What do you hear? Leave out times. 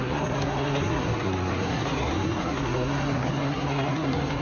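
Vintage tractor engine running hard under full load, holding a steady note while pulling the weighted sled.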